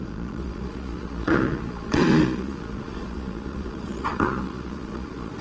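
Four sharp knocks, uneven in spacing, as a pinion gear is tapped onto the shaft of a 390-size motor to seat it tight. A faint steady hum runs underneath.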